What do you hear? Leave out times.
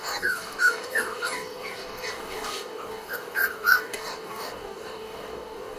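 Dog yipping and whimpering.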